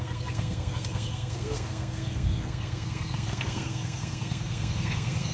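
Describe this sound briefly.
Chicks peeping: many short, high, falling chirps in quick succession, over a steady low hum.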